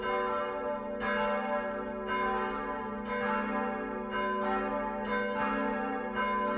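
Church bells ringing, a fresh stroke about once a second, each ringing on over a steady low hum.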